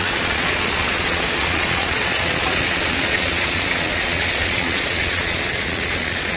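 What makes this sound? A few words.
water wall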